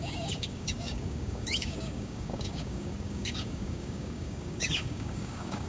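A puppy's squeaky toy squeaking in short, high bursts, about six times at irregular intervals.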